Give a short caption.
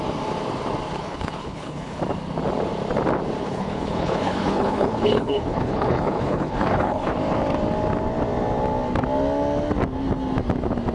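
Motorcycle engine running at road speed under a steady rush of wind and road noise.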